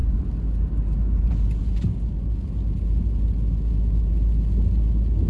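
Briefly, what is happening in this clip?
Car driving, a steady low rumble of engine and road noise that rises and falls a little with the traffic.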